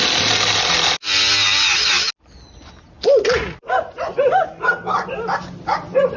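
A cordless drill runs in two bursts of about a second each, then several dogs bark in quick repeated short barks.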